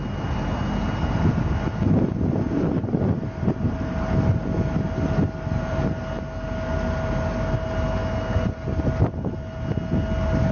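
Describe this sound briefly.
1995 Ford F700 dump truck's 7.0L gas V8 running steadily while the single-ram hoist slowly lowers the steel dump bed.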